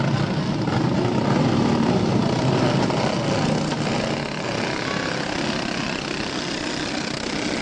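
Engines of a pack of racing go-karts running at speed together, a steady dense buzz.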